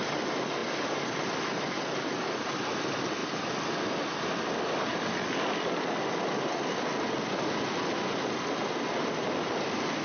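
Steady engine and road noise of a motorcycle cruising slowly through city traffic, with wind rushing over the microphone of a rider's camera.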